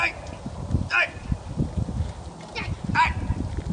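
A police K9 dog biting a decoy's padded bite suit, snorting through its nose as it jams the suit deep into its mouth. Three short high-pitched whines come about a second or two apart.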